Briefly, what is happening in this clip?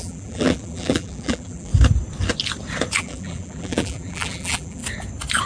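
Close-miked chewing of powdery freezer frost: irregular crisp crunches.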